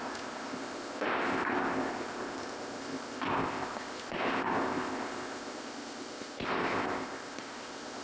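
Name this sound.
fireworks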